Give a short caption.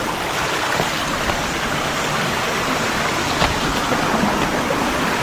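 Small stream cascading over rocks, a steady rush of running water. A few dull knocks sound over it.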